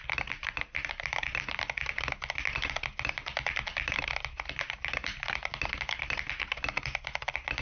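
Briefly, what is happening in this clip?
Fast, continuous typing on a TM680 mechanical keyboard with lubed KTT Strawberry linear switches and a polycarbonate plate.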